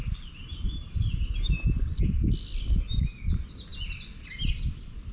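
A songbird singing a rapid string of short chirps and whistled notes, densest in the middle, over irregular low rumbles and thumps.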